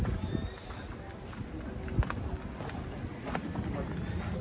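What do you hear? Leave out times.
Footsteps walking on a gravel path, with people talking faintly in the background.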